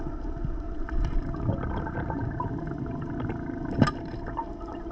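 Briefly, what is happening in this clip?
A scuba diver breathing underwater through an Atomic regulator.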